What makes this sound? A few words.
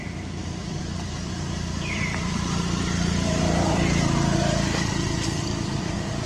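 motor vehicle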